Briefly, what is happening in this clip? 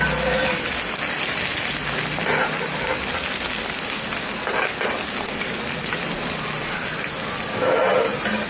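Colocasia-leaf rolls (alu vadi) sizzling steadily as they shallow-fry in hot oil in a nonstick pan.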